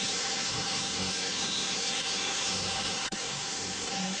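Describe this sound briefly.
BR Standard Class 2MT 2-6-0 steam locomotive No. 78022 moving slowly with a steady hiss of escaping steam.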